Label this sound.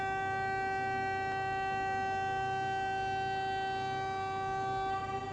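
train horn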